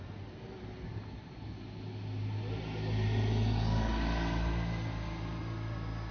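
A motor scooter riding past close by, its engine hum swelling to its loudest about two and a half to three and a half seconds in and dropping slightly in pitch as it goes by. Before it, a car pulling away fades off.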